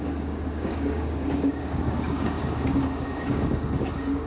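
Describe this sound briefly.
Passenger train coaches running over a curved viaduct, heard from an open doorway: a steady rumble of the wheels with irregular clacks.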